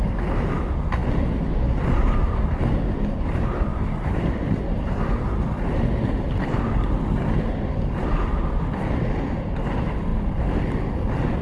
Osmoy-Saint-Valery, France - BINAURAL Skating on the Voie Verte
BINAURAL SOUND (have to listen with headphones!)
Me skating on the "voie verte"...
8 August 2013